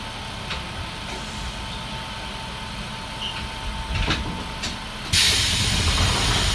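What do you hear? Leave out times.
Nankai electric commuter train heard from the driver's cab, running on the rails with knocks over rail joints, and slowing into a station as a falling electric whine comes and goes.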